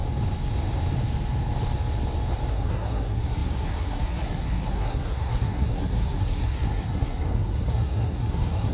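Heavy wind rumble on the bike-mounted camera's microphone over the steady running of a motorized bicycle's small four-stroke engine at cruising speed, the engine still being broken in.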